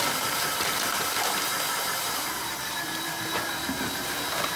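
Cordless drill running steadily with a stirring paddle in liquid in a plastic bucket, mixing the compound used to fit a racing seat. A few light knocks in the first second and a half.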